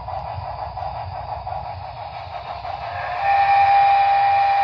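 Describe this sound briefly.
Broadway Limited Imports (BLI) model cab-forward steam locomotive's onboard sound system playing steady chuffing.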